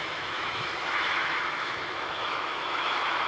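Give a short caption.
Jet engines of an Airbus A320-family airliner running as it rolls along the runway, a steady roar that swells as the aircraft passes by.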